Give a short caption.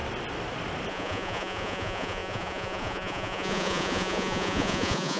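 Steady rushing of a river flowing over a shallow rocky riffle.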